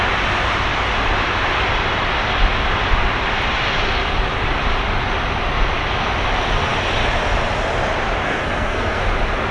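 Airbus A330-343's two Rolls-Royce Trent 700 turbofan engines running steadily as the airliner taxis after landing, a continuous jet noise with low rumble.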